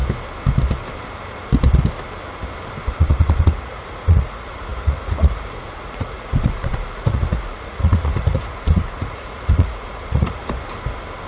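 Computer keyboard typing: irregular runs of dull keystrokes with short pauses between them.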